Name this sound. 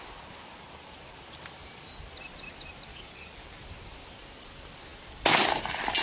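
handgun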